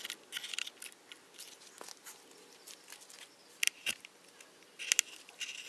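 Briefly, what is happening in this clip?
Gouge cutting into the hollow of a birch kuksa blank: a long run of short, crisp slicing and scraping strokes in quick clusters, with brief pauses between them.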